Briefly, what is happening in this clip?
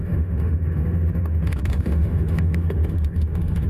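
Steady low rumble of wind and vibration on a GoPro Hero 2 mounted on a moving mountain bike, with tyre and frame rattle over dirt trail.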